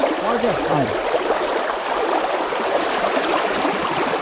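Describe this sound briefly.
Shallow river water rushing steadily over a stony bed, with splashing from legs wading through the current and a few dull low thumps.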